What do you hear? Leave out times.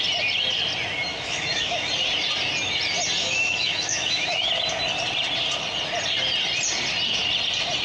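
Many small birds chirping and twittering together in a dense, continuous chorus.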